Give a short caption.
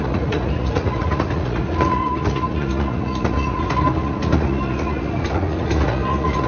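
Amusement-park ride car running on its rails, with a steady rumble, irregular clacks of the wheels over the track, and a thin squeal that comes and goes.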